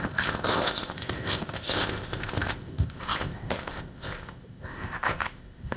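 Clear plastic packaging sleeve crinkling and being torn open by hand to free a pencil board: dense crackling for about the first three seconds, then scattered crinkles and clicks as the board and its card insert are pulled out.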